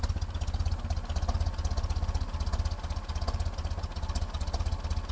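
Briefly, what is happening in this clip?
A 1931 Ford Model A four-cylinder flathead engine idling steadily.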